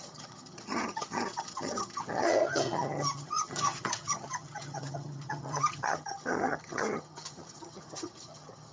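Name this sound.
puppy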